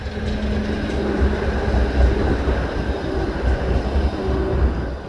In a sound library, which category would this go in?
Sound effects > Vehicles